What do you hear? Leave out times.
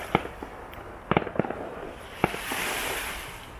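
Fireworks display: sharp bangs and pops going off at irregular intervals, sometimes several in quick succession, with stretches of crackling between them.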